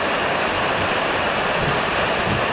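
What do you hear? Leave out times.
Heavy rain falling steadily: a dense, even hiss of downpour that holds at the same level throughout.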